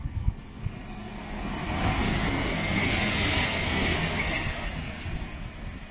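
Class 390 Pendolino electric express train passing at speed, with a rushing hiss of wheels and air that swells to its loudest about two to four seconds in, then fades. Wind buffets the microphone throughout.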